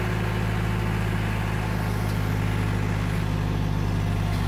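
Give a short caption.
Illinois Central six-chime steam whistle blown in a series of long, deep chord blasts separated by short breaks.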